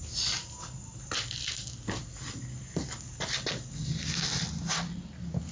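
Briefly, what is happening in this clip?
Irregular tearing and rustling with scattered small clicks, as the backing is peeled from the double-sided adhesive tape of a plastic car side trim strip and the strip is handled.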